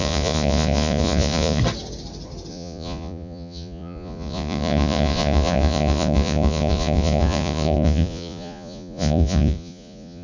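A small hand blade sawn back and forth through the woody trunk of a Desmodium (saeng simbur) bonsai stock, cutting the stem down. The rapid scraping strokes come in two bouts of about three to four a second, with a pause between them and a few single strokes near the end.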